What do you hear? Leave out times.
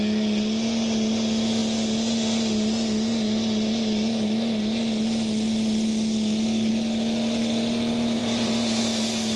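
Dodge Ram diesel pickup engines held at high, nearly steady revs under full load while pulling a weight sled, the pitch wavering slightly.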